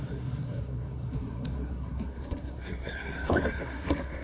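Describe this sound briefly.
Several sharp knocks and scrapes of a metal hive tool against the wooden frames of an open beehive.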